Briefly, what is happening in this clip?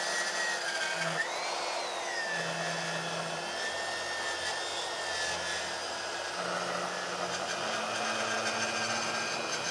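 Virutex SRI174T 160 mm plunge-cut circular saw cutting along its guide rail through the edge of a door, with the dust extractor running on its hose; the blade strikes a hidden pin in the door during the cut.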